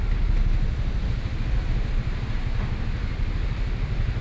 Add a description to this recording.
Rainy Day, At the hospital gate, Between incoming and outgoing person, Vehicle sound, Binaural recordings, Zoom H4n+ Soundman OKM II